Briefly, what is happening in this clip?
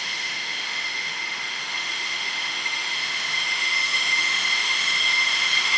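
F-16 fighter's jet engine running at taxi power, a steady high-pitched whine over a rushing jet noise.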